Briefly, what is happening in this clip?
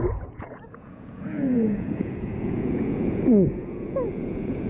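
Waterfall water rushing and splashing, dull and muffled with little treble.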